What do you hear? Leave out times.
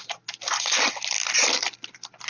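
Foil wrapper of a trading-card pack being torn open and crinkled.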